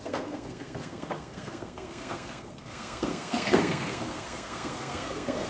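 Knocks, scrapes and footsteps as a bench and stage props are carried off a stage, with a louder thump about three and a half seconds in.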